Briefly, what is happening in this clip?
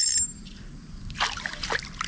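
Ultralight spinning reel's drag ticking rapidly in two short bursts as a hooked fish pulls line.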